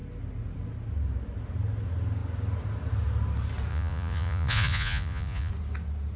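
Thai chess (makruk) pieces clicking against the board and each other as they are moved and captured: a short rattle of clicks about four and a half seconds in and a single click near the end, over a low steady hum.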